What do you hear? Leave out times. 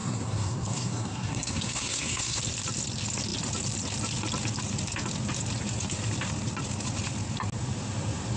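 Hot-oil tempering sizzling in a non-stick pan, with cumin, mustard seeds and dried red chillies crackling and a wooden spatula scraping and tapping.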